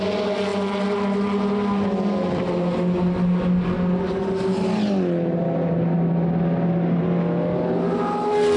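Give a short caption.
Racing car engines running at high revs as several cars pass, one after another. Each time, the engine note falls in steps.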